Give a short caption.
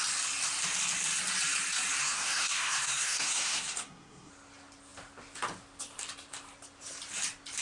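Slot car running around the track.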